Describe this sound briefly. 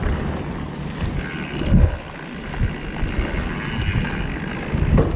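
Mountain bike ridden down a rough dirt trail: tyres on dirt and the bike's chain and frame rattling over bumps.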